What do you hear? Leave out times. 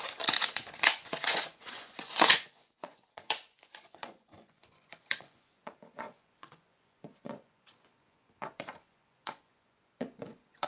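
Toy blister pack being torn open by hand: stiff plastic blister and a foil wrapper crinkling and the paper card backing tearing.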